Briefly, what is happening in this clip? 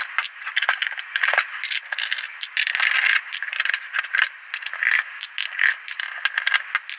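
Black sheet-metal case of an AlliedSignal GNS-X cockpit display unit being worked loose and slid off its internal chassis: a steady run of metal scrapes, clicks and rattles.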